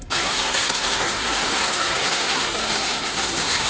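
Wire shopping cart's wheels rolling over a concrete sidewalk, a loud, steady rattle that starts abruptly just after the beginning.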